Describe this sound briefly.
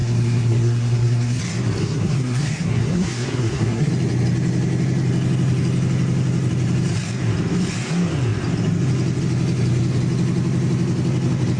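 Oldsmobile 350 V8 with a changed cam running steadily on an engine run stand during break-in.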